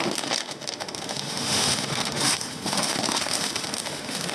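Plastic fish-shipping bags crinkling and rustling as they are handled and lifted out of a box, with irregular crackles and sharp clicks.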